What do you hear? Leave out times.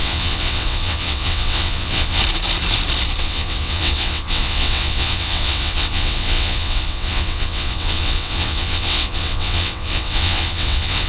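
BMW R1200GS Adventure's boxer twin running steadily at cruising speed under a heavy, buffeting wind rush on the bike-mounted microphone.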